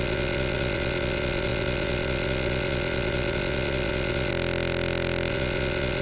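A steady, unchanging buzzing drone with many overtones that never varies in pitch or loudness.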